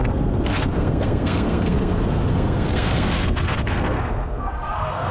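Strong wind buffeting a camera microphone moving fast through the air, a loud, steady, rumbling rush that eases slightly near the end.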